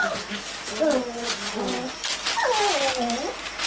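A spaniel whining in several cries that fall in pitch, the longest near the end.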